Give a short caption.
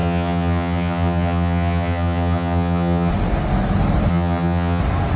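Street traffic: a steady rumble of cars and a city bus going past.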